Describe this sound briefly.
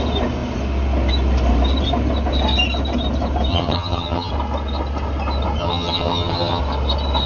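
Steel crawler tracks of a heavy tracked machine squealing and clanking as it works, over a steady low diesel engine drone.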